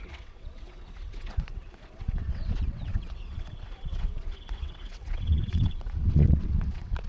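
Wind and handling rumble on the microphone of a camera carried while walking over dry dirt, rising and falling and strongest near the end, with faint voices in the background. Three short high trilled notes sound one after another in the middle.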